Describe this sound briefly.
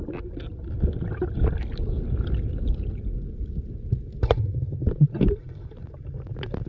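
Water noise heard underwater.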